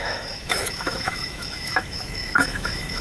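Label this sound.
machete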